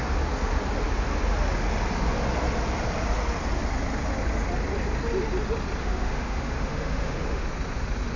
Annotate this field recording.
I recorded this with a not so good Edirol from University. Car sounds, people talking, airplanes passing by and other sounds. It was a Saturday afternoon.